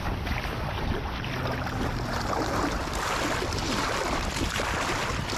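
Creek water running, an even rushing noise that gets louder about two and a half seconds in.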